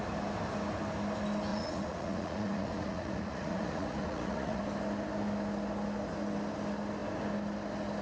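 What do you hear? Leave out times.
A diesel freight train led by two CN locomotives rolls past close by, its engines running with a steady low drone. A few brief high-pitched wheel squeals come through several times.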